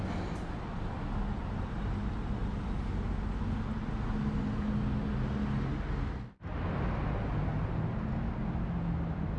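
Steady city road traffic: a continuous wash of car engines and tyres. It cuts out abruptly for a moment about six seconds in, then carries on.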